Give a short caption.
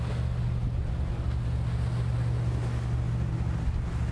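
Wind buffeting the microphone over the steady rush of a square-rigged sailing ship's bow wave breaking through the sea, with a heavy low rumble.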